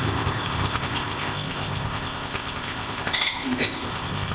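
Beef pieces frying in hot oil in a non-stick frying pan, a steady sizzle with two sharp clicks a little over halfway through.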